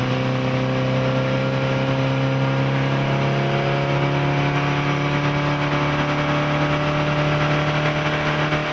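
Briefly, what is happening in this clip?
A 2008 Chaparral 180 SSi bowrider's Volvo Penta 3.0 GL four-cylinder sterndrive engine running under way at speed, with the rush of water and wind.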